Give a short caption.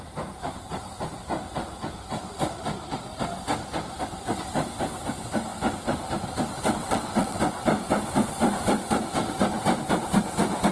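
Two steam locomotives double-heading a train, the leading one a BR Standard Class 5 4-6-0, with rapid, even exhaust chuffs and steam hiss.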